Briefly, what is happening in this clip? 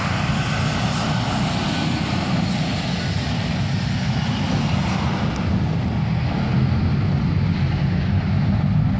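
Boeing 757 twinjet's engines spooling up to takeoff thrust for the takeoff roll.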